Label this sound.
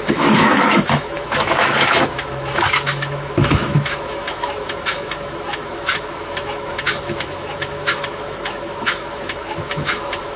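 hacksaw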